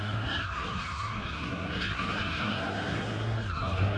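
Pickup truck doing donuts, its tyres screeching continuously on the pavement while the engine revs rise and fall.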